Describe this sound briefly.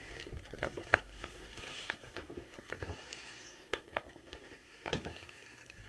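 Thick plastic ration pouch crinkling and rustling as it is handled and cut open, with many short sharp clicks and crackles.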